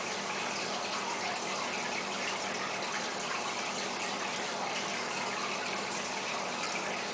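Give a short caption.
Aquarium water circulating: a steady splashing hiss of water moving at the tank's surface, even and unbroken throughout.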